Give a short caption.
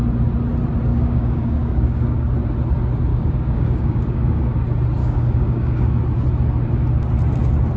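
Steady low rumble and hum of a Meitetsu 1000-series electric train running, heard from inside the passenger car.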